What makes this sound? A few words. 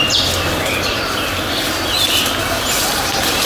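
bird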